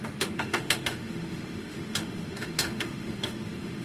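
Spatula scraping and knocking against a frying pan while sliced bamboo shoots are stirred: irregular clicks and taps, over a steady low hum.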